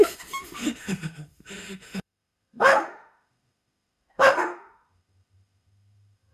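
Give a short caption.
Dog barking.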